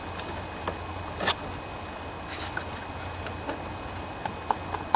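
Light clicks and scrapes of a plastic air cleaner case and gasket being handled and fitted onto a lawnmower engine's carburetor, the sharpest about one and a half seconds in, over a low steady hum.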